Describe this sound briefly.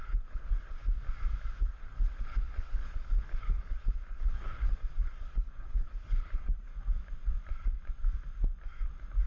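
A trail runner's footfalls on a dirt path.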